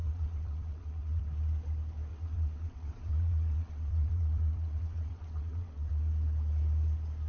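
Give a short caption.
Wind buffeting the microphone on a moving river boat: an uneven low rumble that dips and surges, over a faint rushing hiss of air and water.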